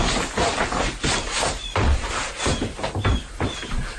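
Blue jays squawking in a rapid run of short, harsh calls, several a second, picked up indoors from outside an office window.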